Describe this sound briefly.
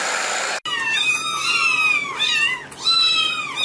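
A hair dryer blows steadily.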